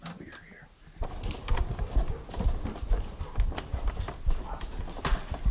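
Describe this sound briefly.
Hushed whispering.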